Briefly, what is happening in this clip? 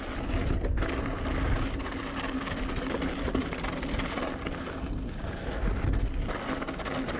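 Mountain bike riding fast down a loose dirt singletrack: a continuous rush of tyre and wind noise on the action camera's microphone, with frequent clicks and rattles from the hardtail bike.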